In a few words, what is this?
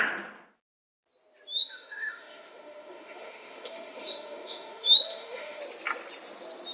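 bird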